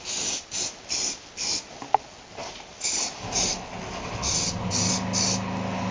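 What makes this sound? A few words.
spray paint can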